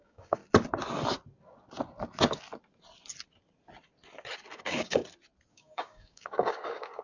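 Sheet of building paper crinkling and rustling as it is handled, pressed into place and trimmed on a dormer's timber framing, in uneven bursts with a few sharp clicks.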